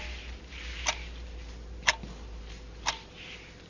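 Countdown timer ticking once a second, four ticks, over a low steady hum.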